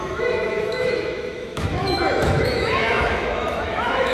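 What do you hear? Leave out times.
Indistinct voices of players and spectators echoing in a large gymnasium, with a basketball bouncing on the hardwood court as it is dribbled.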